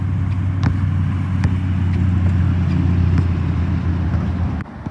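A basketball bouncing on an outdoor court court: a few separate sharp thuds, over a steady low hum that cuts off near the end.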